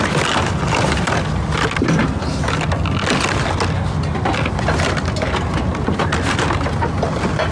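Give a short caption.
Irregular clicks, taps and rustling of small objects being handled, over a steady low background hum.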